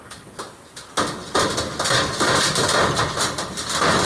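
Racing pigeons moving about in a wire cage: a run of irregular knocks and rustles from their feet and wings against the wire and wooden floor, the loudest knock about three and a half seconds in.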